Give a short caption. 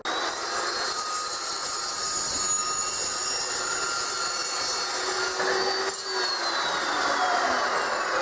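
A steel bar clatters as it is set in the saw's vise.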